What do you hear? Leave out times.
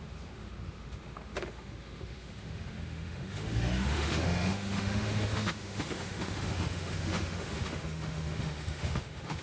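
Suzuki off-road 4x4's diesel engine revving up and down as it is driven over a rough dirt and gravel track.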